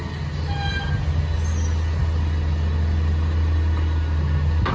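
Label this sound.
garbage truck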